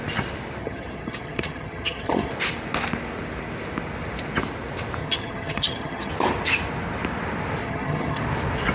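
Tennis ball strikes and bounces on a hard court: a series of sharp, separate pops, the loudest about two and six seconds in.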